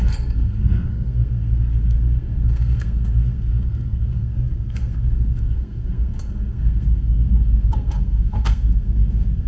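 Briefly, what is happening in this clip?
Scattered light metallic clinks and taps of an engine cylinder being worked down over the piston and rings with a piston ring compressor.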